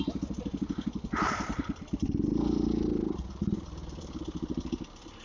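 Bajaj Pulsar NS125 single-cylinder engine with an aftermarket SC exhaust, running with a fast, even popping beat. It revs loudly for about a second, starting about two seconds in, then gives one short blip and settles back to a quieter rhythm near the end.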